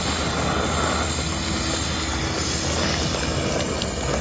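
A large pot of chicken karahi cooking with a steady hiss while a metal slotted ladle stirs it, with a few faint clinks.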